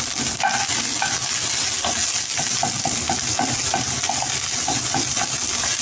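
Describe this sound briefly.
Chopped garlic and sliced red onion sizzling in hot cooking oil in a pan.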